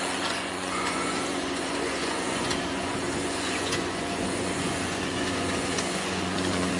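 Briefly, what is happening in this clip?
Concrete mixer running steadily, its motor and gearbox giving a continuous hum with scattered clicks and knocks.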